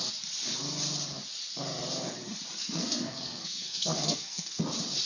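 A small Pomeranian–Shih Tzu mix dog growling and whining in a run of short, pitch-bending pulls that mimic an engine revving. A steady hiss runs underneath.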